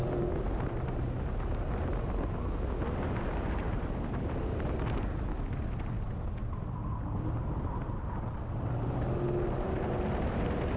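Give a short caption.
A 1970 Chevrolet Chevelle's engine running hard through an autocross run, its pitch rising and falling as it accelerates and lifts between cones, heard from a hood-mounted camera with heavy wind and road noise.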